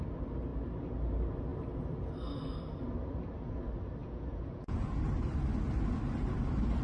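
Steady low outdoor rumble, then, after a sudden cut about four and a half seconds in, louder steady road and engine noise heard from inside a moving car.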